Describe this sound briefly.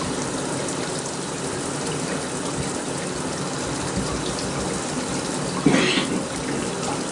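Shower water running steadily, spraying into a bathtub.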